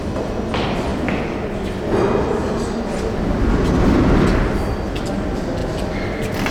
berlin, urban hospital - entry hall door
Urbahnkrankenhaus / Urban Hospital
entry hall, squeaking automatic door, people moving in and out
Berlin, Germany, 11 January 2010